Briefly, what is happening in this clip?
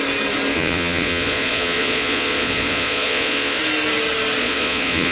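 Parkside portable metal band saw running under load, its blade cutting through a rusty steel bar, with a steady motor whine.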